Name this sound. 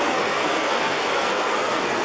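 creek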